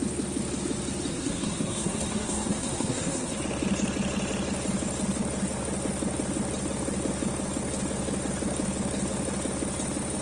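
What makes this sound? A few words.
diesel engine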